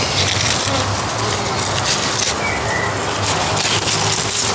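Coarse burlap root-ball wrap rustling faintly as hands pull its ends into a knot, over a low steady buzz.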